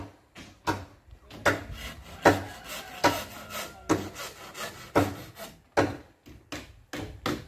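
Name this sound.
wood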